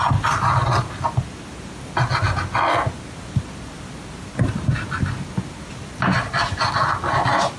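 A knife sawing through a baked chicken pizza crust and scraping on the stoneware pizza stone beneath, in four short bouts of scratchy cutting.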